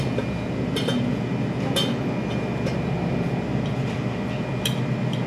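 Light clinks and ticks of a stainless-rimmed pot lid and its knob bolt being handled as the knob is fitted: a few sharp clicks about a second apart, and one more near the end.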